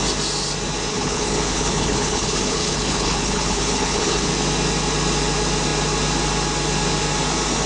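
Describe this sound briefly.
Small CNC lathe turning a Delrin bar.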